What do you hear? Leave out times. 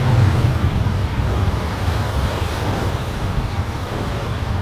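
Strong Santa Ana wind gusting through a pine tree, rushing through its needles and buffeting the microphone with a deep rumble.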